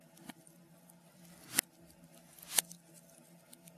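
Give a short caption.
Log fire crackling, played in reverse.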